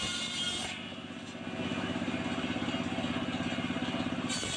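Large circular sawmill blade ripping sengon wood, the cut trailing off about a second in. The tractor engine driving the saw then runs steadily with the blade spinning free, until the blade bites into the next plank just before the end.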